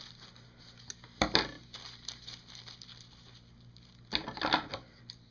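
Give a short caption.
Scissors cutting a sheet of paper for wrapping caramels, with the paper crinkling and rustling throughout.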